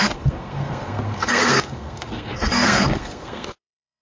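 DeWalt 18V cordless drill driving number eight grabber screws through plywood into a 2x4, in two short bursts. The sound cuts off suddenly near the end.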